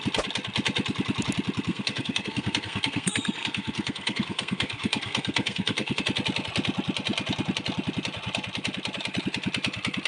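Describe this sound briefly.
Small air-cooled single-cylinder engine running steadily, a fast, even string of firing pulses that holds the same speed throughout.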